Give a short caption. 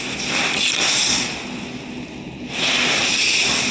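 Hands working on a disassembled SodaStream's plastic body while thread tape is wrapped onto the pressure relief valve threads: irregular rustling with scattered sharp clicks and taps.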